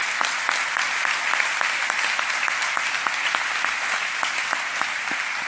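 Audience applauding, with one person clapping close by: loud, distinct claps about three a second standing out over the crowd, stopping near the end.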